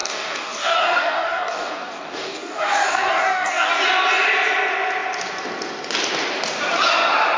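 Futsal match in an echoing sports hall: players calling out, with the ball struck sharply a few times and ringing off the hall.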